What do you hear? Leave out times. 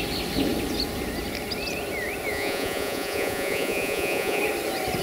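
Birds chirping over a faint low rumble.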